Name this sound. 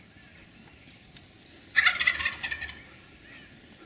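turkey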